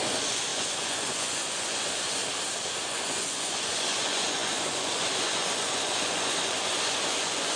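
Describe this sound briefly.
Oxy-acetylene cutting torch with a washing tip, run at about 50 psi oxygen, blowing a steady, loud rushing hiss as its cutting-oxygen jet washes molten steel and slag off the plate.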